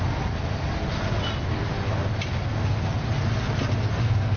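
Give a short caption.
Steady low rumble of motor vehicle traffic, running without a break.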